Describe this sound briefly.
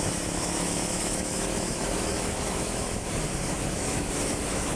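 Wind rushing over the microphone and a small scooter's engine running at cruising speed, its pitch drifting slightly up and down.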